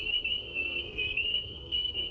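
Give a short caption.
A dense chorus of frogs calling: many short, high peeps, each sweeping quickly upward, overlapping continuously, with a low steady rumble underneath.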